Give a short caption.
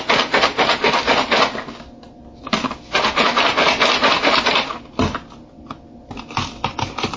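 Popped popcorn rustling and rattling as it is shaken and poured in paper popcorn boxes.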